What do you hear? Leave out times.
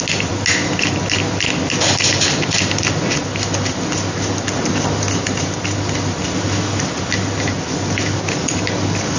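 Small plastic-and-metal clicks and taps as a black plastic fiber-optic hand tool with a metal rack and wing nut is handled and adjusted.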